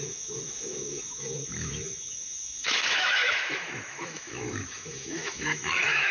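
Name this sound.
gunshot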